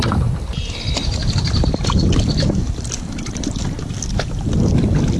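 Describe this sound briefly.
Wind rumbling on a chest-mounted camera microphone, with scattered sharp knocks and clatter from someone moving about on a boat.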